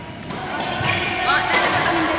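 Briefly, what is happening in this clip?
Shoes squeaking and a shuttlecock being struck on a wooden badminton court, echoing in a large hall.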